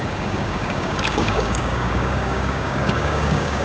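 Water dripping and lapping around a wooden fishing boat as a wet net is hauled in over the side, with a few small splashes and knocks.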